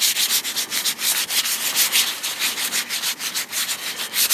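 Gloved hands rubbing metal polish into an old Stanley steel chisel, quick back-and-forth strokes several a second that make a scratchy hiss.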